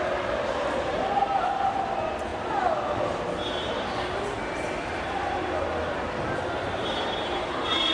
Bree Street Taxi Rank, Newtown, Johannesburg, South Africa - Everyone's broadcasting...
A stroll through Bree street taxi rank… I often travel from here… this day, I came for listening… everyone’s “broadcasting” here… I drift across the ground floor level … between parking combies, waiting and lingering people … along the small stalls of the traders… then half a floor up through the “arcade” along the market stalls…
(mini-disk recording)